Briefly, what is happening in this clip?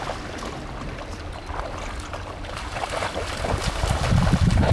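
Splashing and sloshing of black Groenendael dogs and a person running through shallow lake water.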